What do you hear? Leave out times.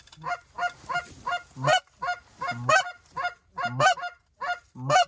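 Goose calling: rapid, repeated high honks and yodels in quick runs.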